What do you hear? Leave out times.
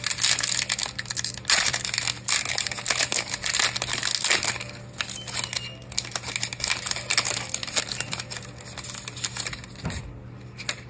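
Foil trading-card pack being torn open, its wrapper crinkling and crackling as the cards are worked out.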